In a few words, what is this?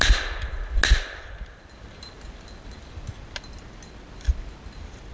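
shotgun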